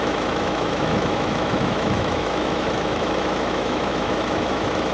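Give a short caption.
Car engine idling steadily close by, an even hum with no change in speed.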